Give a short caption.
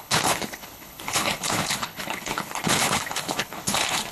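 Plastic snack bag crinkling and crackling in irregular bursts as a small dog rummages in it with its nose and paws.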